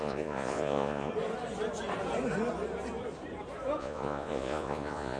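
Crowd of spectators chattering, several voices overlapping in a large, echoing hall, with a brief sharp sound near the end.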